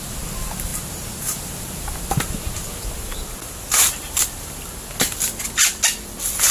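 Coconuts being handled in a heap: a few faint ticks, then from about three and a half seconds in six or seven sharp knocks and cracks, irregularly spaced.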